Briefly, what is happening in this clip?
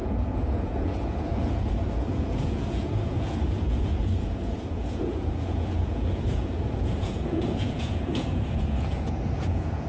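V3A-2010-CA articulated tram running, heard from inside the car: a steady low rumble of wheels on the rails.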